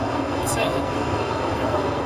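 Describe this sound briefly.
Steady road and engine noise inside a moving car's cabin at highway speed.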